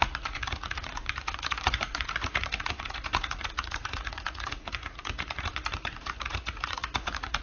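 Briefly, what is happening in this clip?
Fast touch typing on a Tecware B68 mechanical keyboard with Gateron Black linear switches and stock PBT keycaps: a rapid, continuous clatter of keystrokes with a few brief pauses.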